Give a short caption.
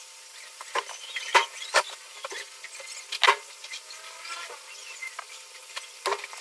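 Irregular sharp clicks and taps of small plastic model-kit parts being handled and fitted, with a few faint high squeaky chirps.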